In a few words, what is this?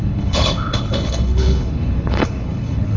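vehicle engine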